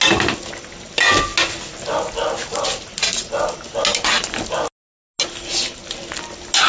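Metal clanks of a pot lid and utensil against an aluminium cooking pot, then a utensil stirring the thick simmering adobo of chicken livers and gizzards in the pot, with more clanks near the end.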